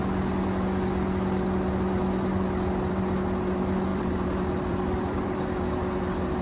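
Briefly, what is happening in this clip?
Scania V8 truck engine running on the road, a low rumble heard in the cab.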